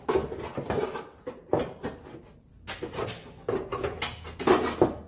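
A new stamped sheet-metal fuel-tank heat shield scraping and clanking against the car's underbody and exhaust pipe as it is worked into place by hand, in a series of irregular metallic knocks and scrapes.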